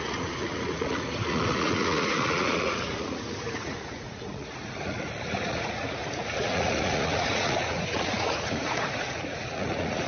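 Small sea waves lapping and washing over rocks at the shallow water's edge, a steady wash that swells louder twice.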